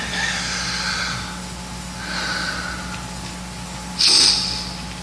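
A man breathing close to a lectern microphone during a pause in his speech, with a short sharp sniff about four seconds in, over a steady low hum from the sound system.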